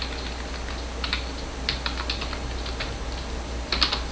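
Computer keyboard typing: scattered single keystrokes, with a quick cluster of keys near the end, over a low steady hum. The keys are typing a word into a terminal text editor and giving the save command.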